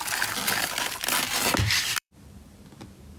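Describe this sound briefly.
Slime being squeezed, pressed and pulled by hand, giving irregular crackling and tearing sounds in short bursts. It moves through several slimes.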